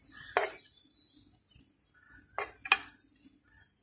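A steel spoon knocking and scraping against a plastic food box as thick, set milk cream is spooned in and spread: a few sharp clicks, one about half a second in and two close together near the middle.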